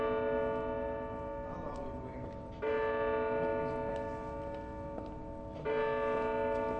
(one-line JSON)
{"title": "Haarlem, 2009, Bells of Sint-Bavokerk, invisisci", "latitude": "52.38", "longitude": "4.64", "altitude": "8", "timezone": "GMT+1"}